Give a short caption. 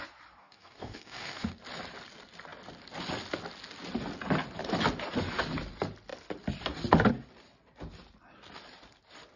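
Plastic wrapping crinkling and cardboard and moulded-pulp packaging rustling and scraping as it is handled, in irregular bursts.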